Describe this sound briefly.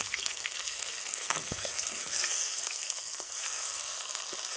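Pumpkin flowers frying in oil in an iron wok: a steady sizzle with fine crackling.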